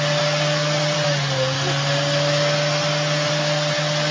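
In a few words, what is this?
electric motor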